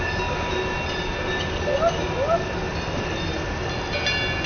Farnital, Schweiz - Farnital-Farmer
Cowbells and a farmer calling his cows in the evening. Insects making noises.
Recorded with the internal stereo mikrophone of Tascam DR-100 MKII.
Reichenbach im Kandertal, Switzerland